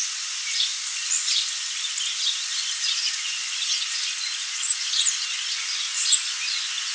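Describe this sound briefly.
Red-headed woodpecker working the bark of a tree trunk: a few scattered sharp taps and several stretches of scratchy rustling, over a thin outdoor hiss with faint high chirps.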